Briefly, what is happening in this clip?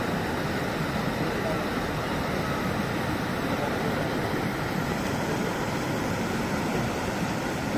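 Steady rushing of a swollen, muddy river running fast over rocks and gravel bars.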